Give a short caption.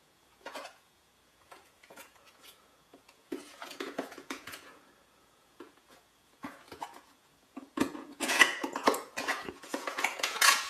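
Unboxing handling noise: a cardboard box of an LED downlight is opened.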